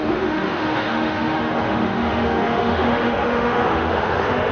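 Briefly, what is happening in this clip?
Ford drag cars racing side by side down the strip at full throttle.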